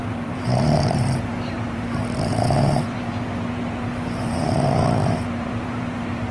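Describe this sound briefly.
Boston Terrier snoring in its sleep.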